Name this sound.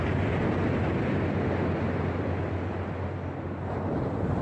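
ocean waves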